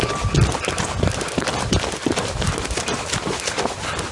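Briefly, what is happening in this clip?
Running footsteps on a grassy roadside shoulder.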